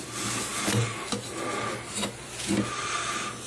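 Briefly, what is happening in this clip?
A hand tool rubbing and stroking a brass aiglet blank wrapped on a mandrel that rests on a wooden bench block, with scraping between the strokes. A few sharp clicks and knocks of the tool and mandrel against metal and wood are mixed in.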